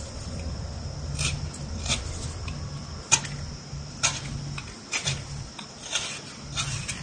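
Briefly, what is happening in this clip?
Whittling knife slicing eastern white pine: short, sharp clicks as the blade cuts and chips snap free. The cuts come at irregular intervals.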